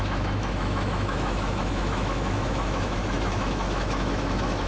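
Heavy truck engine idling steadily with a knocking clatter.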